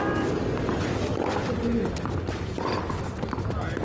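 Tennis rally on a clay court: a racket strikes the ball about every second and a half, four crisp hits in all.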